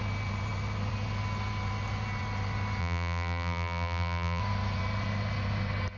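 Heavy engine of a sugarcane grab loader running steadily, a deep hum with a steady high whine over it. The sound becomes a little quieter near the end.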